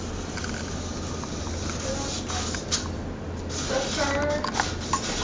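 A felt marker scratching on wood as it traces around a plate, with a few light clicks of handled tools, over a steady low hum. Faint speech comes in near the end.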